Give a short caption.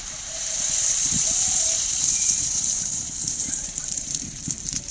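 Hot oil sizzling in an iron kadai as malpua batter deep-fries, with small pops and crackles throughout.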